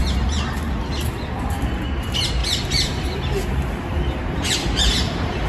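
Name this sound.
bird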